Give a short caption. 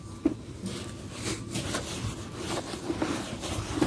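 Soapy sponge scrubbing the plastic body panels of a scooter, a series of short, irregular rubbing strokes.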